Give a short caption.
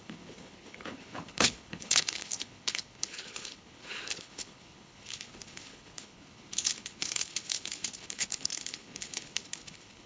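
Masking tape being peeled in strips off a painted aluminium plate: repeated short tearing rasps with crinkling as the peeled strips are handled. A couple of sharp clicks stand out.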